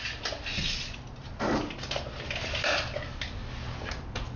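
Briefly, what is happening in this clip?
Steel tape measure being handled: a run of short clicks and metallic rattles from the blade and case.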